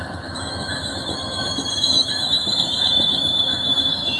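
Amtrak Southwest Chief's bilevel Superliner passenger cars rolling past a station platform as the train slows to a stop, with a steady rumble of wheels on rail and a steady high brake squeal over it.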